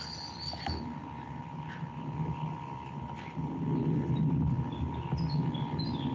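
Low background noise from an open online-call microphone: a steady electrical hum with one sharp click about half a second in, a faint low murmur in the middle and scattered faint high chirps.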